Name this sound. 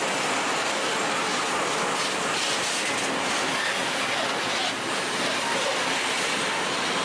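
freight train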